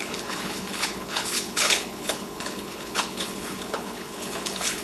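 Foil wrapper on a small chocolate egg crinkling and crackling in short, irregular bits as it is peeled off by hand.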